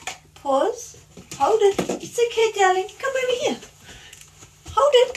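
Only speech: a woman talking in a high-pitched voice in short phrases.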